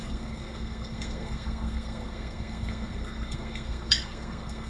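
Egg and onions sizzling faintly in a frying pan on an electric burner, with a few small pops, the clearest about four seconds in, over a steady low hum.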